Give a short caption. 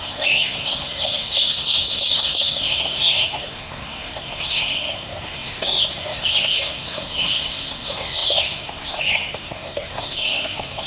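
Birds chirping and twittering in the background.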